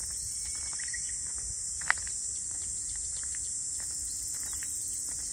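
Steady high-pitched chorus of summer insects, with faint scattered ticks and one sharp click about two seconds in.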